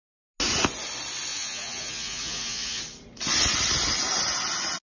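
Steady hiss of a CNC plasma torch cutting metal, in two stretches with a short break about three seconds in.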